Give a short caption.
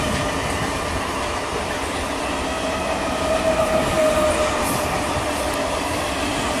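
An electric multiple-unit suburban train running past at speed.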